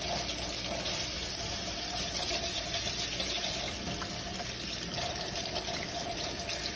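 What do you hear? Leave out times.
Kitchen faucet running steadily into a stainless steel sink while a soft pretzel is wetted under the stream.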